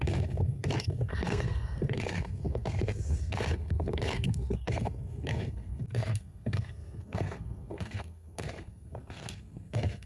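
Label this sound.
spoons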